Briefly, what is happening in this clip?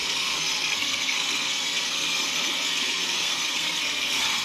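Large sawmill band saw ripping a teak log lengthwise into a wide board: a steady, high-pitched cutting noise that holds without a break.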